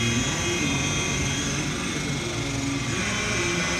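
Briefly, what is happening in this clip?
Corded electric rotary polisher with a foam pad running against a plastic headlamp lens, a steady high whine as the oxidised lens is buffed.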